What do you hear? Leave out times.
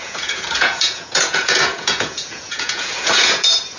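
Metal bicycle parts and tools clinking and clattering in irregular knocks as a bike is worked on by hand.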